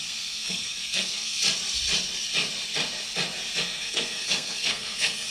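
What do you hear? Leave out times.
Vinyl record of a steam locomotive played back through speakers: a short steam whistle blast.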